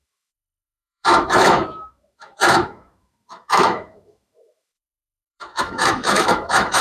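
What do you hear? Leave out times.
Rabbit crunching a piece of dry bread.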